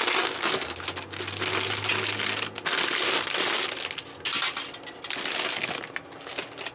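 Clear plastic bag crinkling and plastic model-kit sprues clattering as they are handled and set down on a pile of other sprues. It dies down near the end.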